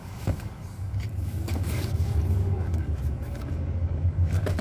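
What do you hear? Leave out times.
Cardboard box and plastic packaging being handled: scrapes, crinkles and sharp clicks as items are lifted out and unwrapped.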